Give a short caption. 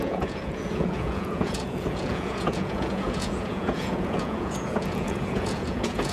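Train rolling on the rails: a steady low rumble with a constant hum, and frequent sharp clicks of wheels over rail joints.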